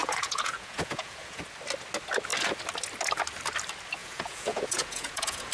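Irregular light clicks and taps as plastic cream cups are handled and whipping cream is emptied into a stainless steel bowl of eggs. About five and a half seconds in, a wire whisk starts beating the egg and cream, its wires rattling against the metal bowl.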